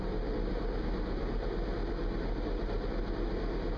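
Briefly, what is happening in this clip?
A steady, loud roar of a cruise ship's funnel and deck machinery mixed with wind on the open top deck.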